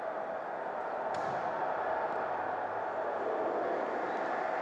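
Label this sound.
ambient noise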